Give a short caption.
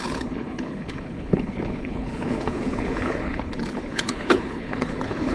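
Full-suspension e-mountain bike riding fast down a dirt trail: knobby tyres rumbling and crunching over the ground, with wind on the microphone and knocks and rattles from the bike over bumps.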